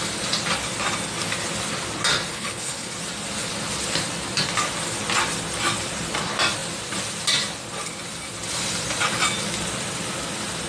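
Crab pieces sizzling in a stainless steel frying pan as a metal spatula stirs them, scraping and knocking against the pan again and again over a steady hiss, with the loudest knock about two seconds in.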